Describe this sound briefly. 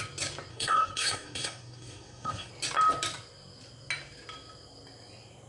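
Wooden pestle and a metal spoon knocking, clinking and scraping inside a clay mortar, mixing a Thai fruit-salad dressing.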